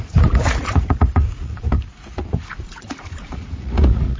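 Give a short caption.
Kayak paddling on a river: paddle blades dipping and splashing unevenly, with irregular knocks.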